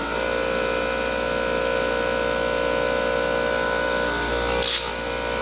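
Baseus 5-inch cordless polisher running free in the hand with a steady motor whine; its pitch wavers for a moment at the start, then holds even. A brief hiss about four and a half seconds in and a knock near the end.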